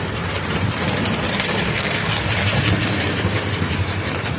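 American Flyer S gauge model train running on the layout: a steady electric motor hum with wheels rattling over the track, louder and brighter between about one and a half and three seconds in as it runs close by.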